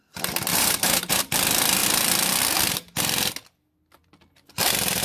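Impact wrench hammering a lug nut tight through a 140 foot-pound torque stick, in three bursts: a long one of about two and a half seconds, a short one, then one of about a second. The wrench keeps hammering until the torque stick holds the nut at 140 foot-pounds and it stops turning.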